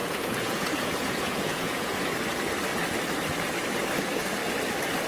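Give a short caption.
A stream rushing steadily.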